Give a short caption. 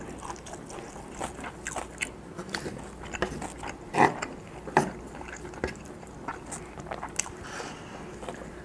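Close-up chewing and wet mouth sounds of someone eating pan-fried Spam with rice and stir-fried kimchi, full of scattered sharp clicks. Chopsticks and a wooden spoon tap and scrape against a wooden bowl.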